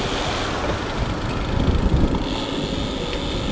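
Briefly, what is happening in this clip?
Wind buffeting the microphone of a bicycle-mounted action camera as the bike rolls along an asphalt street, a steady low rumble with louder swells.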